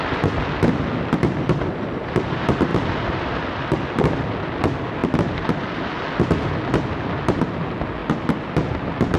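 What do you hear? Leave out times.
Aerial firework shells bursting in a dense, unbroken barrage: rapid bangs piled on a continuous crackle, with no pause.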